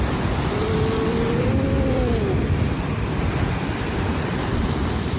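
Heavy surf crashing and churning against a rocky cliff, a loud steady rush with wind buffeting the microphone. About half a second in, a brief pitched sound rises and then falls.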